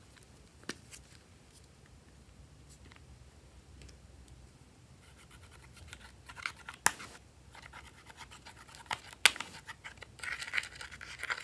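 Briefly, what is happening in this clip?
A plastic spatula scraping pressed eyeshadow out of the pans of a metal compact palette.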